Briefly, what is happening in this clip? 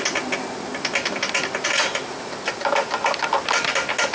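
Ratchet wrench clicking in three runs of quick clicks as the bolts holding a handle onto the frame of a small air compressor are tightened.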